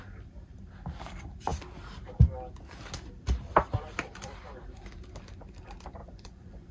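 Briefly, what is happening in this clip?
A thick paper magazine handled on a desk: scattered soft taps and knocks.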